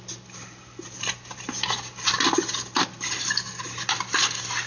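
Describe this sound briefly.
Brittle microwaved cornstarch chunks clicking and crackling as fingers sift and break them in a foil pan.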